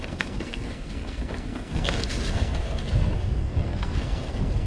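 Wind buffeting the camera microphone while a mountain bike is ridden on a dirt trail, with scattered clicks and rattles from the bike and ground. It gets louder about two seconds in.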